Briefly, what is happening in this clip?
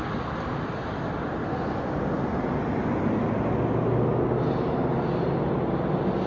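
Four Norfolk Southern diesel locomotives approaching at the head of a freight train.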